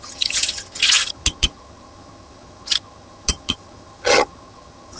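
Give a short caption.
Close-miked handling sounds of lipstick repair: small sharp ticks and taps of metal tweezers and glassware, a small glass dish and beaker, between several short stretches of rubbing.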